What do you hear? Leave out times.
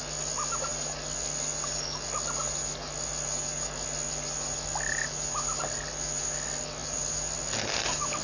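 Night chorus of insects and frogs at a waterhole.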